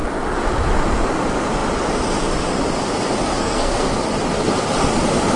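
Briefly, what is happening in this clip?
Ocean surf breaking on a beach: a steady, even rush of waves that cuts in suddenly out of silence.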